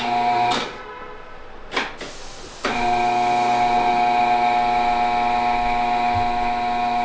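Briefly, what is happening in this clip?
Tyre bead squealing against an alloy rim as it is forced on with steel tyre irons on a tyre changer.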